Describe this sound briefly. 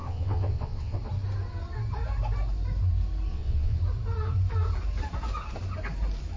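Chickens clucking in short, scattered calls over a steady low rumble.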